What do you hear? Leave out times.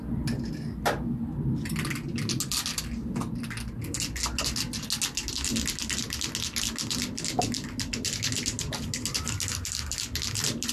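Aerosol spray paint can being shaken.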